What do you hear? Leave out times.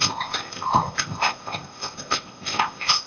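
Month-old Entlebucher mountain dog puppies playing.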